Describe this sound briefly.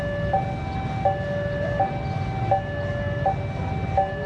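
Railway level-crossing alarm sounding steadily, two tones alternating high and low in an even repeating pattern, over the low rumble of an approaching KAI CC 201 diesel locomotive.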